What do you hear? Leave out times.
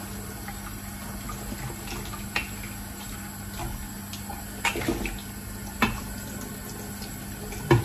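Water running into a kitchen sink as a steady hiss.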